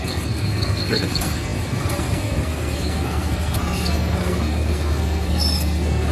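Passenger train coaches rolling past close by: a steady rumble of steel wheels on the rails. A steady low hum joins in about two and a half seconds in.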